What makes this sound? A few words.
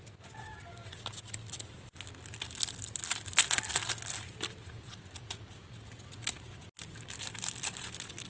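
plastic wrapper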